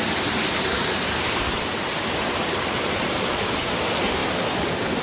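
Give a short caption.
Steady, unbroken rush of falling water from a waterfall in full monsoon flow.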